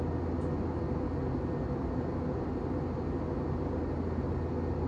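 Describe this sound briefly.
Steady cabin noise inside an Airbus A321 airliner in flight: engine and airflow drone with a strong low hum and a few steady tones, unchanging throughout.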